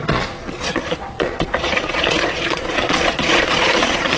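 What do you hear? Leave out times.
Wire balloon whisk beating an egg into a wet banana-and-butter batter in a stainless steel bowl. A few separate clinks come first.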